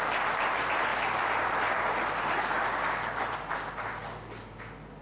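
Audience in a large hall applauding: dense clapping that starts at once, holds for a few seconds, then dies away over the last second or two.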